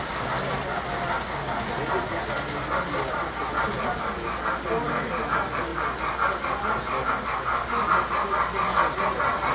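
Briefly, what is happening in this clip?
Three-rail model train running on metal track: a steady rolling rumble and clatter of wheels and electric motor.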